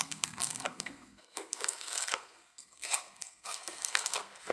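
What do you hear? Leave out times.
Foil-wrapped paper molds being twisted and pulled out of baked puff-pastry cornet shells.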